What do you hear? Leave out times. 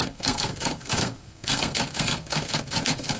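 Typewriter typing: rapid, irregular key strikes.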